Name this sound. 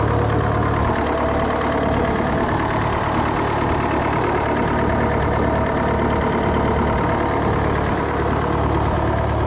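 diesel engine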